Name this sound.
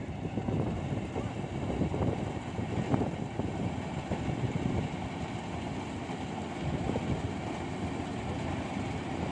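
combine harvester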